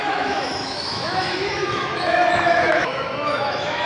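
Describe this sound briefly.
Basketball game sounds in a gym: a basketball bouncing on the court amid players' voices calling out, echoing in the large hall.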